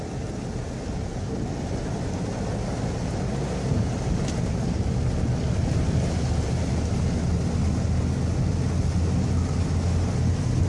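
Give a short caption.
Torrential rain and rushing floodwater heard from inside a car.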